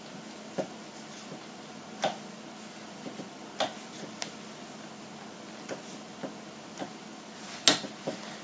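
Irregular light clicks and taps of a small hand tool and small hard kit parts being handled, about a dozen over the stretch, the loudest about seven and a half seconds in. A faint steady hum runs underneath.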